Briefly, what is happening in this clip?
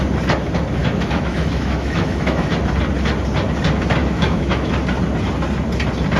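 XCMG XE160SL amphibious excavator running on its steel pontoon tracks: the diesel engine runs steadily under the clanking of the track chains.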